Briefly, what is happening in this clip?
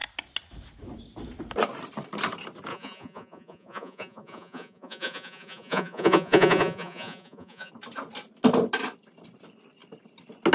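Hammer blows in short bursts at irregular intervals, nailing a washing-machine outlet box's metal mounting brackets to wooden wall studs.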